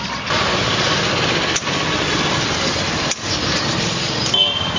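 Battered chicken pieces deep-frying in a wok of hot oil, a dense steady sizzle, with road traffic rumbling underneath. A thin high steady tone comes in near the end.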